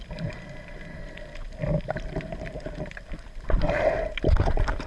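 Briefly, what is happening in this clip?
Muffled water sloshing and gurgling heard through an underwater camera housing just below the surface, with a few louder surges.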